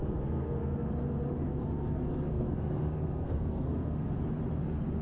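Scania L94UB single-deck bus heard from inside the saloon while on the move: a steady low engine and drivetrain drone with a faint whine over it.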